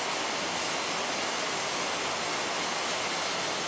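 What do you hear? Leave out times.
Steady, even rushing hiss without rhythm or pitch.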